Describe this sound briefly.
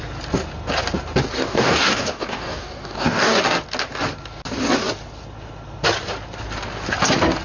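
A cardboard shipping box being opened and pulled away from a new engine: irregular scraping, rustling and knocking of cardboard and packing foam.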